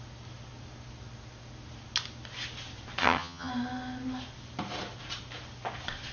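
Light clicks and knocks of small objects being handled, the loudest about halfway through, followed by a short pitched tone, over a steady low room hum.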